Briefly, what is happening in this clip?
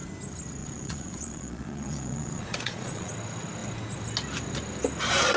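Metal ladle stirring and scooping in a large pot of steaming soup.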